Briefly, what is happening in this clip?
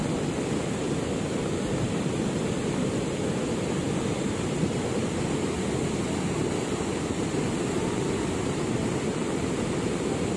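Cold lahar (volcanic mudflow) from Semeru in full flood: a loud, steady rush of fast, muddy water churning down the river channel as its discharge rises.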